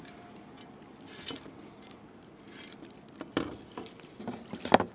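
Light clicks, taps and rattles from handling an improvised bow saw, its tensioning cord being worked loose and its steel blade knocking against the wooden frame and table. The clicks are scattered, bunch up in the last two seconds, and the sharpest comes near the end.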